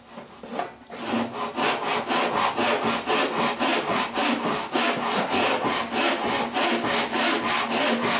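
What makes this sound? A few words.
handsaw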